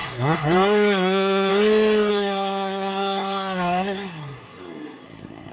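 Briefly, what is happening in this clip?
Two-stroke chainsaw at full throttle cutting a felled tree, its pitch dipping again and again as the chain bites.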